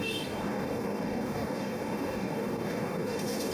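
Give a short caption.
Busy street-stall ambience: steady traffic noise and background voices.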